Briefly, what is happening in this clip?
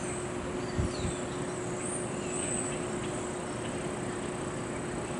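Outdoor ambience: a steady background hiss with a constant low hum and a thin, constant high whine.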